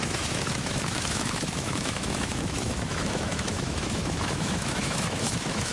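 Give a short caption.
A herd of horses stampeding: the constant rumble of galloping hooves.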